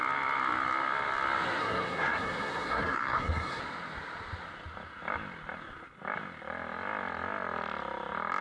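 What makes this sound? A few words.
motorcycle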